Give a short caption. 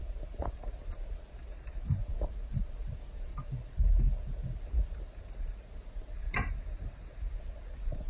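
Plastic clothes hangers sliding and clicking along a metal closet rod as garments are pushed aside, with fabric rustling.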